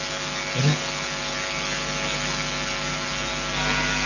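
Steady electrical mains hum made of several held tones, with a brief low sound about a second in and a faint hiss creeping up near the end.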